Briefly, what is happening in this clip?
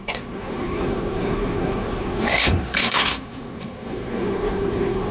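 Milk vending machine humming steadily, with sharp clicks and knocks from coins going into the slot and a glass bottle and the dispenser door being handled.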